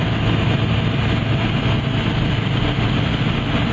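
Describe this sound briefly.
Claas Lexion 460 combine harvester running steadily under load while cutting and threshing grain: a constant diesel engine hum mixed with the rush and whir of the header and threshing machinery.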